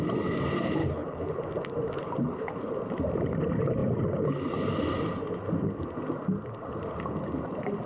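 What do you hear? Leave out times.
A scuba diver's breathing through a regulator, heard from an underwater camera.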